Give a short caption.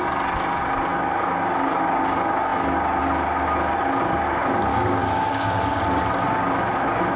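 Twin-shaft shredder running.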